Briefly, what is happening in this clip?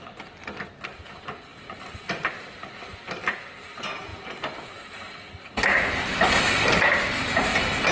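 Hydraulic jack on a wire-strain test rig, loading a 2.5 mm high-tensile fencing wire.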